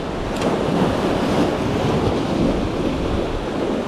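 Sea waves washing steadily, with wind buffeting the microphone.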